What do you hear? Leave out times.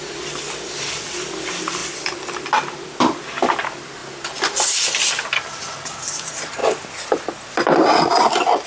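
Handling sounds of EVA-foam crafting: scattered clicks and knocks of a clothes iron and a plastic modeling form on a tabletop, and rubbing as a heated EVA foam sheet is pressed and stretched over the form by hand.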